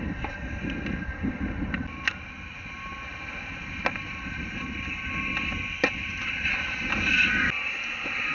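Wind rumbling on the microphone over open water, with three sharp clicks about two seconds apart. In the last few seconds comes the hiss of a wakeboard carving and throwing spray.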